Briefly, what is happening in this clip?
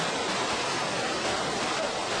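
Water gushing steadily out of a concrete culvert outlet into a channel, a loud, even rush of churning water.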